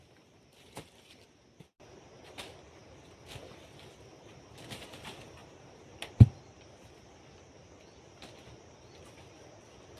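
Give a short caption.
Footsteps and rustling in dry leaf litter, with a steady high-pitched insect drone and a run of short bird chirps.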